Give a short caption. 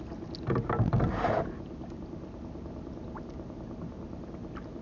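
Small boat engine running steadily with a low hum. A few brief, loud noisy bursts stand out.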